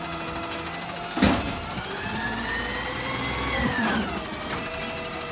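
CNG Peterbilt 520 garbage truck with a McNeilus ZR side-loader body running as it creeps forward. A whine rises and then falls in the middle. There is a sharp clank about a second in and another loud burst of noise near the end.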